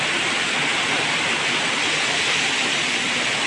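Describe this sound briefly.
A steady, loud hiss with no change in level throughout.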